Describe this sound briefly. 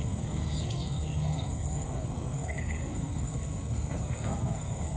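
Steady high-pitched drone of insects, with faint short chirps scattered through and a low rumble underneath.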